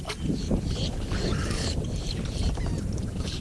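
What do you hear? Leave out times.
Wind rumbling on the microphone on a kayak on open water.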